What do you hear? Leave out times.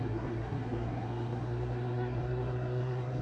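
Airliner turbofan engine running steadily on the ground, a constant jet whine over a low rumble and hum.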